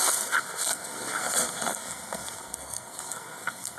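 Narragansett turkeys pecking at dry corn kernels on the ground: a run of sharp, irregular pecks and crunches, loudest in the first second.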